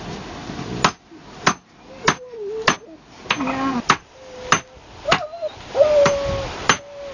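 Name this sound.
hammer on anvil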